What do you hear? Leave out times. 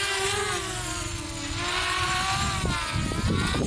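Quadcopter with Cobra 2204 2300kv brushless motors and Gemfan 5040 propellers hovering low, a steady buzzing whine that rises and falls in pitch as the throttle changes.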